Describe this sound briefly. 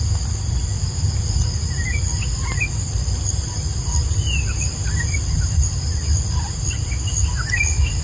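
Steady forest insect chorus, a continuous high-pitched cricket-like drone.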